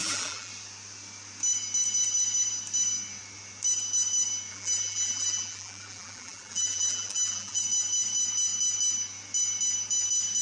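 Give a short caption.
Touchscreen control panel of an SHR/E-light hair removal machine beeping as its on-screen keys and up/down arrows are tapped.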